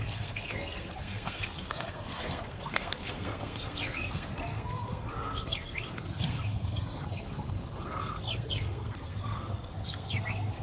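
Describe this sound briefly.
Small birds chirping on and off, with the water splashing and dripping as a wet cast net is drawn in, in two louder bursts.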